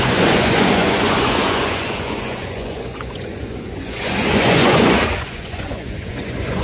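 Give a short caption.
Small sea waves lapping and washing up a sandy beach.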